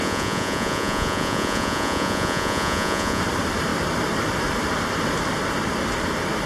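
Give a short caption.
Steady rush of surf breaking along a sandy beach, mixed with wind on the microphone.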